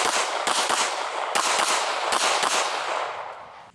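Handgun fired rapidly: about ten shots in quick, uneven strings over the first three seconds, each with a trailing echo. The echo dies away about a second after the last shot.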